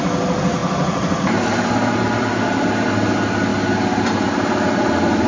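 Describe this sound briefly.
A steady hum made of several held tones, like a running motor or appliance.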